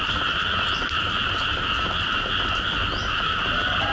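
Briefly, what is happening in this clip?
Dense chorus of frogs calling after rain.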